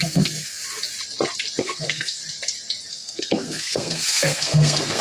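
Minced garlic sizzling in hot oil in a wok, with a wooden spatula scraping and knocking against the pan as it is stirred in.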